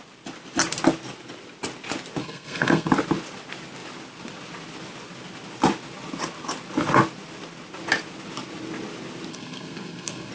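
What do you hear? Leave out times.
Scattered clicks, taps and scrapes of a plastic lamp holder, wires and a tester screwdriver being handled while the holder is wired up.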